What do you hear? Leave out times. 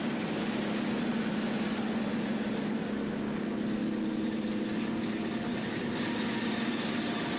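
Self-propelled forage harvester running under load while chopping standing corn: a steady engine drone over the rushing noise of the crop going through the machine.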